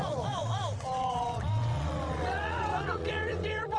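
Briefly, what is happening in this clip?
Race engines of a methanol-burning, Volkswagen-powered sandrail and an Ultra4 Jeep Wrangler revving hard in a dirt drag race. A steady engine drone comes first.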